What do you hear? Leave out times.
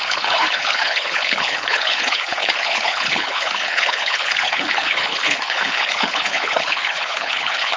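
River water flowing and rippling past snags in a steady, even rush, with occasional soft low knocks.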